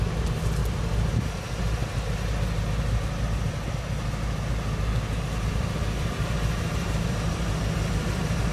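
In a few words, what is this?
truck engine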